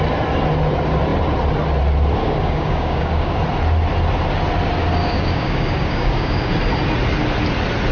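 Steady low mechanical rumble and hum in an MRT station, easing off slightly near the end.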